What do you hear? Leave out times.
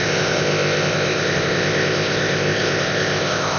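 Poulan Micro XXV two-stroke chainsaw running without cutting.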